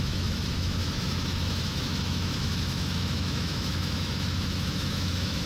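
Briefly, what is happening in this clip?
Engines of a tractor and a Sambo Rosenlew 410 combine harvester running steadily.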